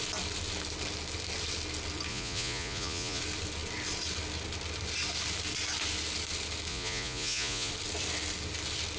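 Leftover fried rice sizzling in oil in a wok, with a metal spatula stirring it and scraping the pan a few times, over a faint steady low hum.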